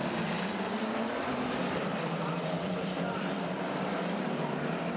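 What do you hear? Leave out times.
Several stockcar engines running hard together, their pitches rising and falling as the cars race round the dirt oval.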